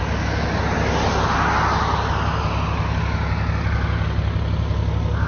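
A vehicle engine running with a steady low hum, with a rushing sound that swells and fades about one and a half seconds in.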